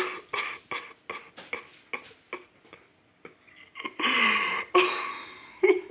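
A person chewing a raw hot chili pepper close up, a quick irregular run of short crunching bites. About three and a half seconds in comes a longer rough burst from the throat, cough-like, as the heat hits.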